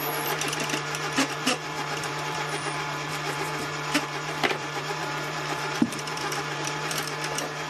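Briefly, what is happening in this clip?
Drill press spindle running steadily while a Völkel Orange Ring machine tap cuts a thread into brass, with many small ticks from the cutting and the chips.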